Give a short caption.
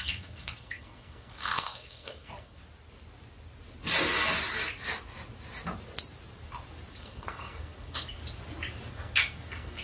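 Two people eating: utensils clicking and tapping against bowls, and chewing. Scattered sharp clicks run throughout, with two longer noisy bursts.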